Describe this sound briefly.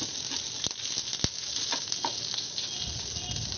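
Sliced onions sizzling steadily in hot mustard oil in a kadhai as they are sautéed.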